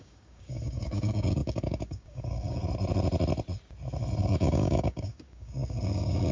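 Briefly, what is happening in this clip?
A sleeping person snoring.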